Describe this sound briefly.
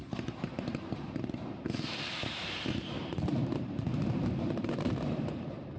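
A fireworks display.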